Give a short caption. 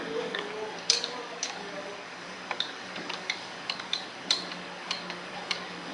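Light, irregular metallic clicks and taps, about a dozen, as small parts are handled against the metal housing of a VE distributor-type diesel injection pump during assembly.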